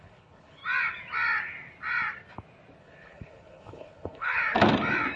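A crow cawing: three short, harsh caws in the first half, then a louder burst of caws near the end, with a few faint clicks in between.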